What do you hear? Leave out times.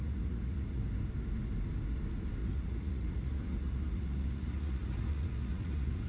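Boeing 737-800 jet engines and airflow heard from inside the passenger cabin as a steady, loud low rumble.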